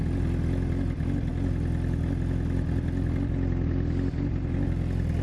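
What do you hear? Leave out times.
Speedcar Xtreme 750cc crosskart engine running at a steady idle through its bolt-on silencer, a quieter exhaust than its usual one, having just been started.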